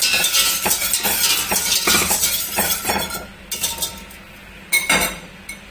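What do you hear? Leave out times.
Wire whisk stirring coconut milk and condensed milk in a stainless steel pot.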